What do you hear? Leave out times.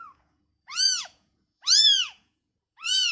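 Newborn ginger kitten mewing.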